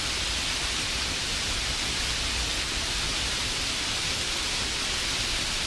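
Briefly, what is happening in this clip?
A steady, even hiss with no distinct events, holding at the same level throughout.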